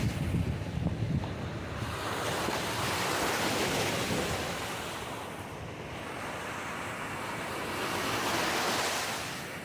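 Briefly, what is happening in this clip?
Small shore-break waves breaking and washing up a sandy beach.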